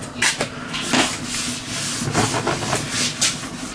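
Paper towel rubbed in strokes over a hot steel fire plate, spreading sprayed oil across it before cooking: a run of irregular scrubbing swishes, the loudest near the end.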